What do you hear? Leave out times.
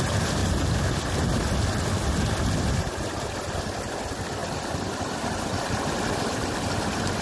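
Seasonal spring-fed stream running full with storm water, pouring over a small drop in a steady rush.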